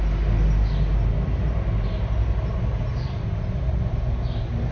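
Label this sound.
ambient rumble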